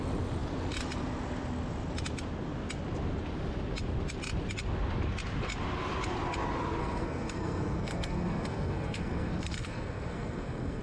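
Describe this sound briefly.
Mountain bike being ridden: wind rumbling on the microphone, with scattered sharp clicks and rattles.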